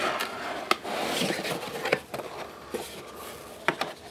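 Cardboard box being opened by hand: the lid scraping and sliding off with cardboard rustling, and several short sharp clicks and taps.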